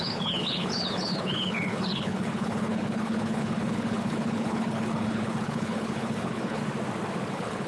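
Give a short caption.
Mountain stream running over rocks, a steady rush of water.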